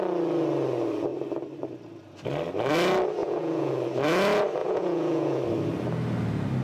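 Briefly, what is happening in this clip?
Volkswagen Golf R32's VR6 engine revved hard in sharp blips at its tailpipes.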